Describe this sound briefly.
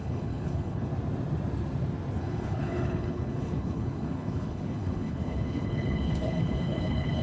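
Stadler Citylink tram-train running on tram tracks.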